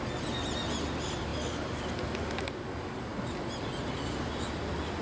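Steady outdoor background noise, a low hubbub with a few faint high chirps now and then and some light clicks about halfway through.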